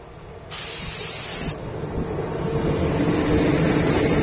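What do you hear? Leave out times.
Czech Railways class 163 electric locomotive hauling a long freight train of open wagons past at speed: a steady rumble and rush of wheels on rail.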